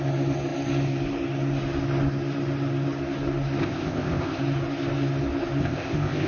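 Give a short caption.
Small motorboat's engine running at a steady speed while under way, with water rushing past the hull.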